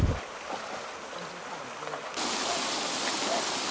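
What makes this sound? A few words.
pond aerator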